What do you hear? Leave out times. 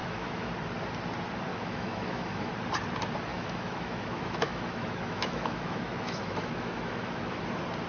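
Steady low machine hum over an even hiss, with a few faint clicks.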